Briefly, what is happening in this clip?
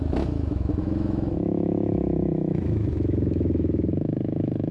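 Sport ATV engine running under throttle on a trail ride, its pitch rising and falling as the throttle changes, with several knocks and rattles from the machine going over bumps.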